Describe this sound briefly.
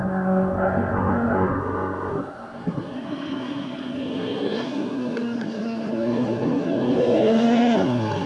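ATV engine running on a trail, its pitch rising and falling with the throttle.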